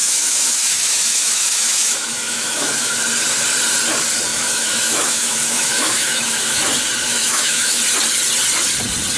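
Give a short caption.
Austerity 0-6-0 saddle tank steam locomotive getting a train under way, heard from the carriage behind it: a steady hiss of steam.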